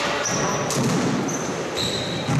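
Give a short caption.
Squash rally: the ball is struck by rackets and thuds off the court walls several times, with short high squeaks of sports shoes on the wooden court floor.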